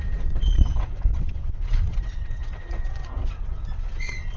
whines of platforms of a floating pier, gulls and lots of wind